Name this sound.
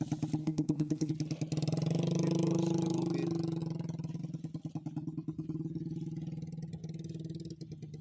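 pickup engine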